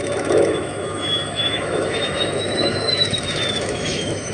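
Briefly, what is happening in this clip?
MiG-17 jet fighter's centrifugal-flow turbojet running as the jet comes in low to land: a rumble under a high whine that climbs slightly in pitch.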